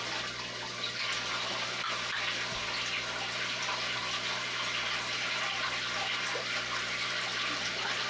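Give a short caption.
Steady splashing and trickling of running water as an aquarium is drained and refilled during a water change, over a faint steady hum.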